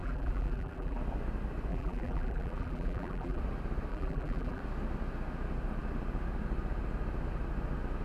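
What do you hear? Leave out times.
Jeep Wrangler's engine running low and steady as it crawls at walking pace over a dirt and rock trail, heard from inside the cab.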